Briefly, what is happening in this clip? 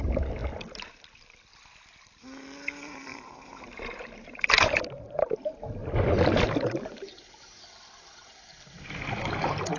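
Underwater, heard through the camera housing.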